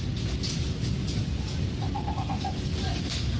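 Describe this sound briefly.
Young Serama bantam rooster flapping its wings.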